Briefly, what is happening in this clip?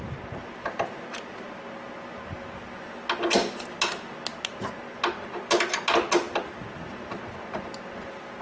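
Irregular metallic clicks, clinks and scrapes of hand work inside a microwave oven's sheet-metal base as a replacement transformer is fitted.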